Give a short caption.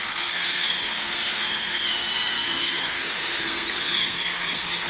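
Handheld electric belt sander running on a solid-wood table top: a steady motor whine over the hiss of abrasive on wood, its pitch wavering now and then.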